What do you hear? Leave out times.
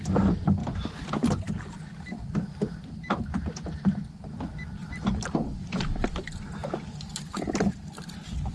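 Small fishing boat on the water.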